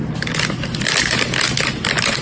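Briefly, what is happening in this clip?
Plastic snack packets and other small items being handled and shifted on a desk: crinkling and light clicking, in two spells.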